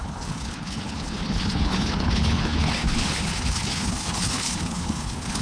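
Small wood campfire crackling, with a steady hissing noise that grows louder about one and a half seconds in.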